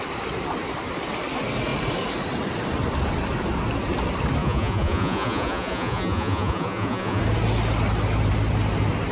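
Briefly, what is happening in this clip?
A river in flood rushing steadily, fast and turbulent.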